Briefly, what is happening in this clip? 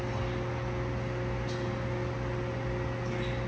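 Steady machine hum with two constant tones over a low drone and an even hiss.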